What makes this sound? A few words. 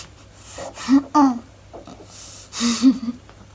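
human breathing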